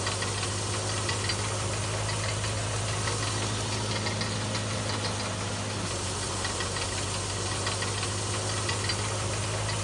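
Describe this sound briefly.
Solar-powered electric grain thresher running steadily while threshing wheat: a strong low hum under a dense, continuous rattle of the drum and sieve.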